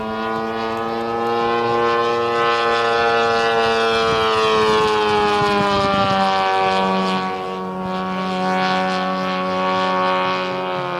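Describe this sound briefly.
Giant-scale radio-controlled warbird model flying past overhead, its engine and propeller making a steady drone.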